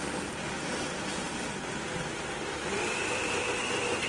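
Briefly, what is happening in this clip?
High-speed countertop blender running, blending a thick cashew mayo.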